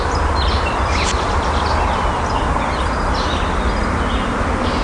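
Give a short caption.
Outdoor birdsong: many short bird chirps and calls, scattered and overlapping, over a steady low rumble and hiss.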